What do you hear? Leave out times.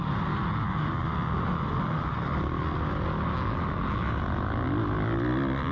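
Motocross bike engine heard from the rider's own onboard camera, running hard at race pace over a rush of wind. The revs climb and drop several times as the rider works the throttle and gears.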